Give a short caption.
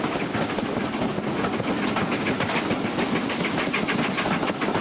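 Steam-hauled train heard from an open carriage window: steady running noise of the coaches on the rails with a rapid regular beat throughout.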